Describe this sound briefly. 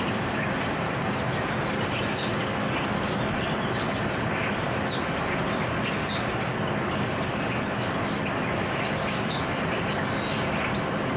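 Small birds chirping in short, scattered calls, over a steady background hum.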